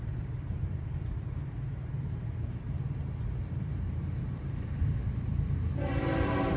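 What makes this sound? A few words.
train horn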